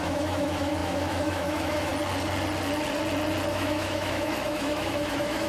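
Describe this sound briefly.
The engines of an AM General 6x6 military truck and a big converted-semi mud truck run hard under load as the two trucks pull against each other in a tug of war, a loud, steady drone held at constant revs.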